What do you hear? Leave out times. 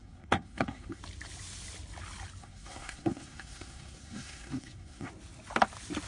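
Muddy water sloshing and pouring as buckets bail out a shallow pond, with several sharp knocks and splashes.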